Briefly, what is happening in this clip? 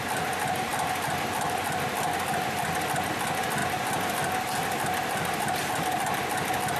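Hightex computerized heavy-duty sewing machine running steadily while stitching through doubled twisted rope: a fast, even rhythm of needle strokes over a steady mechanical tone.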